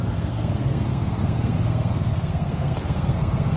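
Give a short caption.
A steady low rumble.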